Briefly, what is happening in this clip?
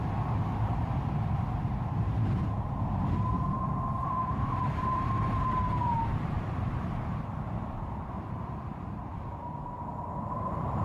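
Strong wind rushing over the microphone with a low rumble of heavy surf.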